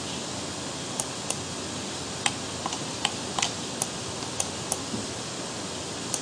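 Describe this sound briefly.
Irregular sharp clicks of a computer mouse and keyboard, some fifteen of them, over a steady faint hiss.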